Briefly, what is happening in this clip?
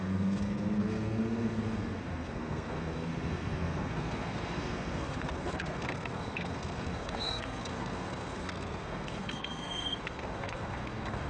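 Street traffic.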